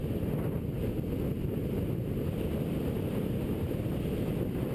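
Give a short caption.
Helicopter flying low overhead, its rotor and engine running steadily with a slowly wavering pitch.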